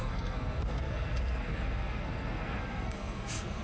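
Jeep Wrangler driving, heard from inside the cab: a steady low rumble of engine and road noise. Two sharp clicks come in the first second.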